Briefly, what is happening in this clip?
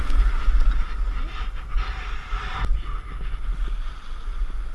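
Wind buffeting a body-worn action camera's microphone during a run down a ski slope: a heavy low rumble that swells louder a few times, over the steady hiss and scrape of the rider sliding on snow.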